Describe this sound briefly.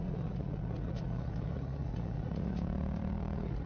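Sport motorcycle engine running at steady revs while cruising, with wind rushing over the microphone.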